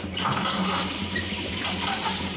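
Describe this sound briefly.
Steel spatula scraping and clinking against a metal cooking pan as green peas and salt are stirred into a thick masala gravy. The clicks come irregularly and fast.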